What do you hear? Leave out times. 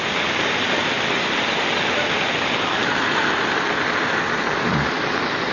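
Steady rushing noise of rain and floodwater.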